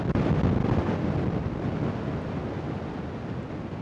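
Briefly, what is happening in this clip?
Wind buffeting the phone's microphone.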